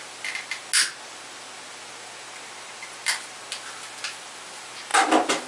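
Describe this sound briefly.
A hand-held candle lighter clicking as it is sparked to light a candle.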